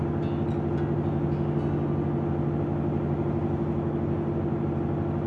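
Motorboat engine running steadily under way, a low even drone with no change in speed.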